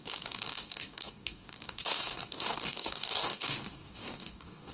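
Foil wrapper of a hockey card pack crinkling and tearing as it is opened, in irregular bursts that are loudest about two and three seconds in and die down near the end.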